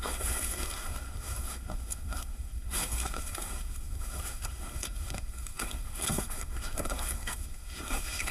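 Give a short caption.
Irregular small clicks, taps and scrapes of 3D puzzle pieces being handled and fitted together, over a steady low hum.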